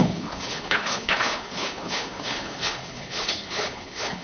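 Gloved hands rubbing and pressing fiberglass glass cloth down onto a patch to wet it out, a series of soft, quick rubbing strokes about three a second.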